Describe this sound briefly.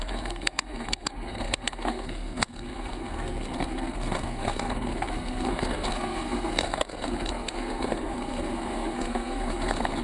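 Continuous wind rush and tyre noise on a mountain bike riding fast downhill on a loose gravel track, recorded by a camera on the bike.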